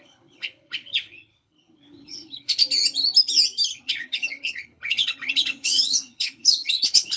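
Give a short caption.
Oriental magpie-robin singing in long, varied runs of loud whistled and scratchy phrases.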